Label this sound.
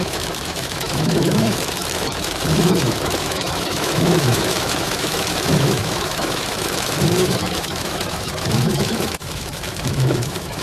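hail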